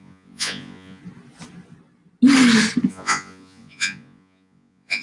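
Handling noise as a drink tumbler is lifted and drunk from: a few short sharp clicks and one louder brief burst of noise about two and a half seconds in.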